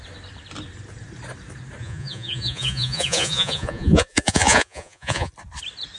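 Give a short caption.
Small birds chirping repeatedly.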